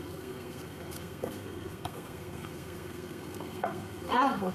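Caramelizing sugar sizzling in a stainless steel pot while a wooden spatula stirs and scrapes through it, with a few light clicks. A brief voice is heard near the end.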